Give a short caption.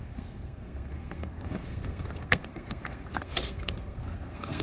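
A cardboard Priority Mail box being opened by hand: cardboard and tape tearing, flaps scraping and crinkling, with irregular clicks and knocks as the box and its contents are handled.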